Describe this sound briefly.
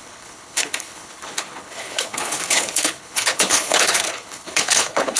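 Irregular plastic clicks and rattles of a VHS cassette being handled and pushed into the tape slot of a TV/VCR combo.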